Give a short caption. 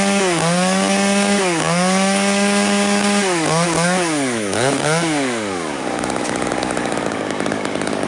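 A 33 cc Echo 3300 two-stroke chainsaw engine running on test.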